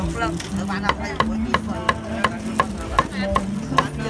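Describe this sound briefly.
A knife chopping roasted beef on a thick round chopping board.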